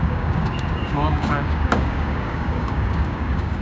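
Steady low outdoor background rumble, like distant traffic. A short murmured voice comes about a second in, and a single click just before two seconds.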